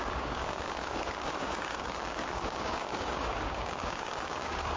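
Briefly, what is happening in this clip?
Fireworks going off in a dense, unbroken barrage of crackles and pops.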